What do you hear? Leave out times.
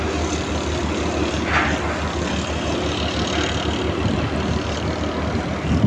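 Ship's diesel engine running with a steady, rapidly pulsing low throb.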